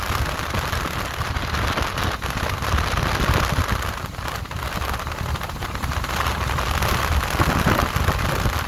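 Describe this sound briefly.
Wind and road noise of a moving vehicle rushing over the microphone.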